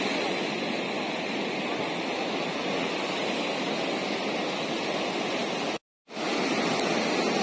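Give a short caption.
Surf breaking and washing up a sandy beach, a steady rush of waves.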